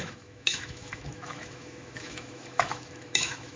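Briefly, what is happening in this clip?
A metal utensil stirring raw oxtail pieces through a wet seasoning marinade in a plastic bowl: irregular clacks and scrapes of the utensil against the bowl and meat, over a faint steady hum.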